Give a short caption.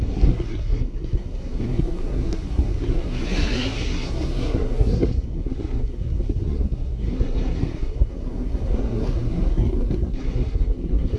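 Wind buffeting an action camera's microphone during a snowboard descent, a steady loud rumble, with the board's edges scraping over packed snow.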